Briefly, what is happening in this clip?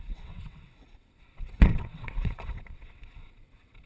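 Off-road engines from nearby ATVs and dirt bikes rising in two rough bursts.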